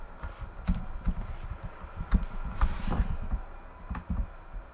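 Typing on a computer keyboard: a short, irregular run of key taps.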